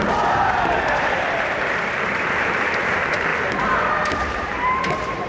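Kendo bout: a sharp crack of bamboo shinai at the start, then long drawn-out kiai shouts from the fighters. Later come more shouts and a couple of sharp shinai clacks.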